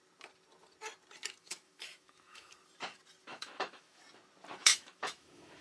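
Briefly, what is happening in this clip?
A run of sharp clicks and taps as a smartphone's back cover and body are handled and the phone is set down on a desk.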